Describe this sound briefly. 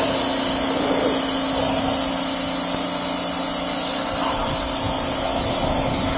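Yard Force compact pressure washer spraying at full pressure on its soaking setting.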